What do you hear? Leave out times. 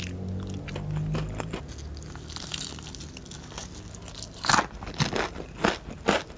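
Close-miked chewing and biting of crispy breaded fried chicken: a dense run of small crunches and crackles from the crust.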